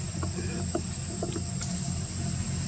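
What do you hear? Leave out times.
A vehicle engine running steadily, a low, even rumble.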